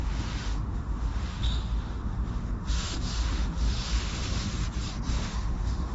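Chinese ink brush swishing across paper in a few soft strokes, over a steady low rumble.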